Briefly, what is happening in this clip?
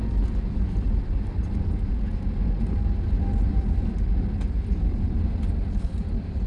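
Steady low rumble of an airliner's engines and wheels heard from inside the cabin as the jet rolls along the airfield after landing.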